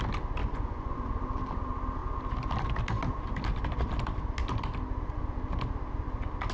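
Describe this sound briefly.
Computer keyboard typing: irregular runs of keystrokes with short pauses, over a faint steady hum.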